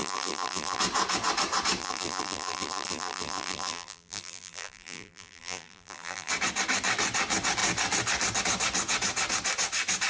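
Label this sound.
sandpaper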